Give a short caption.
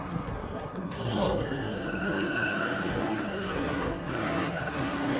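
Camaro doing a burnout: the tyres squeal in a steady high tone while the engine revs up and down.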